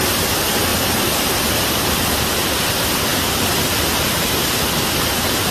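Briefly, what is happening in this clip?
Mountain waterfall pouring over rock ledges: a loud, steady rush of falling water.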